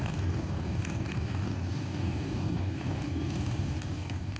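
A group of motorcycles running together at low speed in formation, giving a steady low engine sound.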